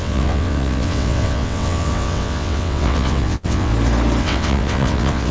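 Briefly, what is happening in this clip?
Wheeled excavator's diesel engine running steadily while its boom and bucket push and spread sand.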